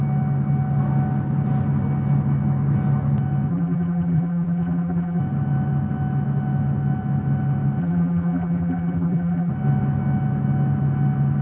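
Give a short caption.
Steady engine hum heard inside a city bus cabin: a loud low drone with a fainter, higher steady whine, unchanging throughout.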